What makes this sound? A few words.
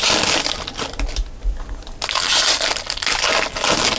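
card pack wrapper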